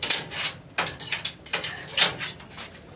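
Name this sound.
greenhouse frame work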